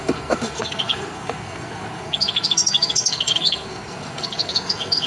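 European goldfinches twittering in two quick runs of high, rapid chirps, one about two seconds in and another from about four and a half seconds on. A few soft footsteps on dry ground sound in the first second.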